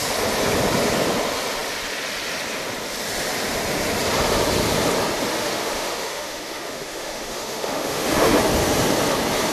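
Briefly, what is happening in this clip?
Small Baltic Sea waves breaking and washing up a sandy shore.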